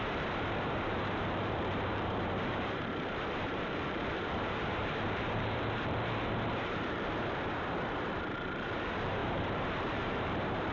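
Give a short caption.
Motor and propeller of a Wilga model aircraft running steadily in flight, heard up close from an onboard camera as a loud, even drone with a faint, slightly wavering high whine and rushing air noise.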